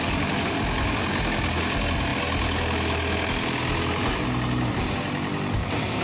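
Diesel engine of a Hyundai 555W wheeled excavator running steadily.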